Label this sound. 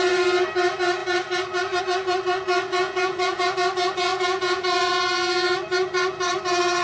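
truck horn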